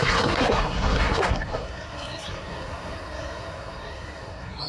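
Rushing wind and sea noise at a kayak on open water, which drops about two seconds in to a quieter steady hiss of calm water with a few faint high chirps, one slightly louder near the end.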